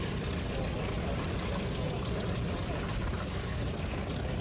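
A radial-engine propeller warbird at takeoff power on its takeoff roll, a steady drone heard from a distance.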